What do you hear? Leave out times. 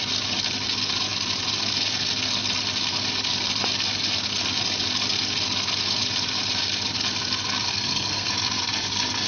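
Aquarium filter running: a steady rush and trickle of moving water with a low, even hum underneath.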